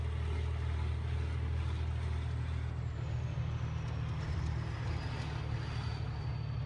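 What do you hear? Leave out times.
1996 Mack CH's Mack E7 diesel running through straight pipes with no muffler, a loud, steady, deep drone heard from the cab as the truck drives.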